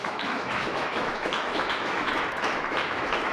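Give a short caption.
Small audience applauding, many hands clapping at once.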